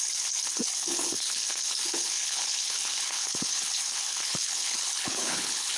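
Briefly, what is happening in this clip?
Sliced onions sizzling as they fry in oil in a nonstick wok, with a wooden spatula stirring them and knocking and scraping against the pan now and then.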